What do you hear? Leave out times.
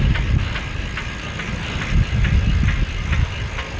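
Wind rushing over the microphone of a camera on a moving bicycle, a fluctuating low rumble with scattered light ticks.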